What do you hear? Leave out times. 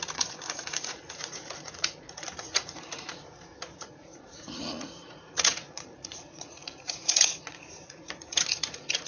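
Irregular clicking and tapping of a steel tape measure and a hard plastic toy being handled and repositioned, with short clusters of rapid clicks.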